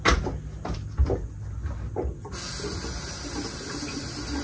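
A few light clicks and knocks, then a steady hiss that starts suddenly about two and a half seconds in and lasts about three seconds.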